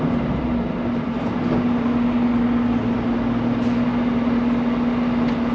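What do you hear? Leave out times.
Scania P410 truck driving, its engine and road noise running steadily.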